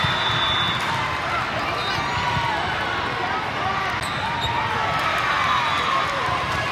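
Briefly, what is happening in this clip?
Steady hubbub of many voices across a large hall full of volleyball courts, with the thuds of volleyballs being hit and bouncing.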